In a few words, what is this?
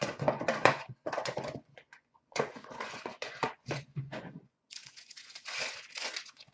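card wrappers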